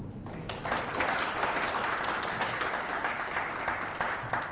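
Audience applauding, swelling within the first second and fading away near the end.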